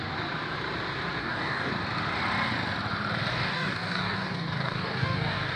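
Small motorcycle engines running as motorbikes ride past close by, the engine note swelling about halfway through, over a steady haze of road traffic.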